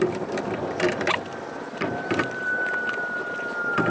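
Light clicks and knocks as a new headlight unit is handled and pressed into its chrome surround. About halfway through, a faint steady whistle-like tone starts and slowly falls in pitch.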